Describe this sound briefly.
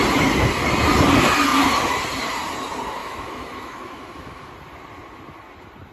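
Nankai electric train passing through the station at speed without stopping.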